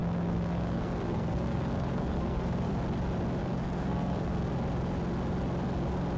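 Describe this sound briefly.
Superlite SLC's engine running at cruise, heard from inside its engine bay under a loud, steady rush of wind and road noise.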